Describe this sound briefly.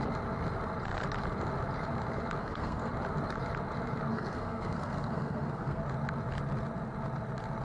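Bicycle riding over city streets behind a slow car: steady rolling road and traffic noise, with scattered sharp knocks and rattles from bumps.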